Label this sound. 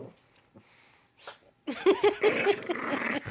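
dog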